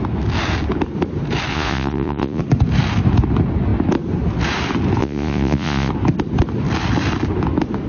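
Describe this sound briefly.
Fireworks going off: a dense, continuous barrage of bangs over a steady low rumble of booms.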